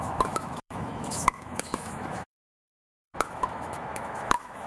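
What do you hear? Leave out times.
Pickleball rally: repeated sharp pocks of paddles striking the hollow plastic ball, coming in quick, irregular runs.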